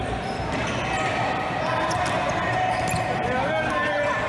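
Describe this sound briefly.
A futsal ball being kicked and bouncing on a hard indoor court floor, a series of knocks that echo in the hall, with voices calling out over it.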